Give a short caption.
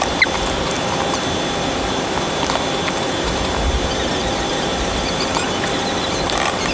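Steady background hiss with a few scattered clicks, most likely computer mouse clicks, and faint high squeaks.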